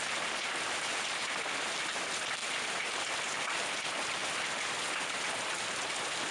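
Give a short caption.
Heavy typhoon rain falling steadily as a dense hiss, with many sharp taps of individual drops striking close by.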